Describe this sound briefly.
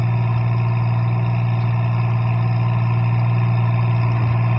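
Farm tractor's diesel engine running steadily while ploughing, a constant low hum that grows slightly louder as the tractor comes closer.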